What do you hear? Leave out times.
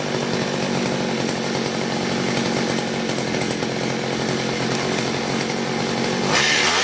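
Two-stroke grass-trimmer engine running and throttled from a radio transmitter.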